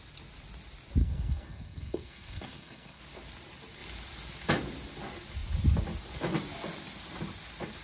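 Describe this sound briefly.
Pork ribs sizzling on a kettle grill grate over direct charcoal heat as mop sauce is brushed on, a steady hiss.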